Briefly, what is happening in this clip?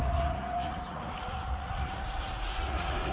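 Electric ducted fan of a Freewing F-35 Lightning II 70 mm model jet, a steady whine as it flies a pass.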